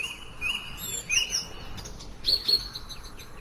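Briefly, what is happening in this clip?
Several songbirds chirping and singing, with many short, high repeated chirps and trills overlapping at different pitches, broken by brief gaps.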